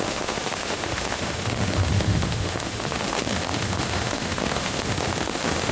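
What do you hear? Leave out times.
Steady rain falling on tree foliage, a dense, even hiss of drops.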